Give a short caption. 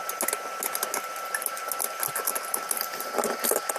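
Flush-cut side cutters snipping the excess component leads off the underside of a freshly soldered circuit board: a quick, irregular run of sharp little clicks.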